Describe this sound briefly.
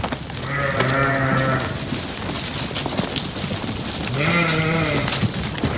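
Sheep bleating.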